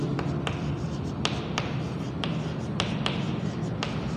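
Chalk writing on a blackboard: a string of sharp, irregularly spaced taps and light scratches as the chalk strikes and moves across the board, roughly two to three taps a second.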